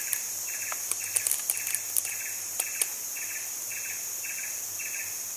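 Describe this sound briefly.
Insects: a steady high buzz.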